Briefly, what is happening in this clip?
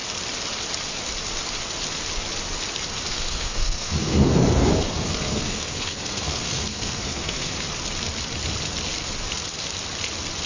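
Heavy rain pouring down steadily in a thunderstorm.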